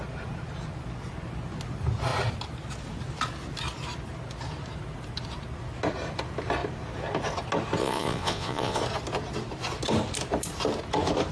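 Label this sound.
cordless drill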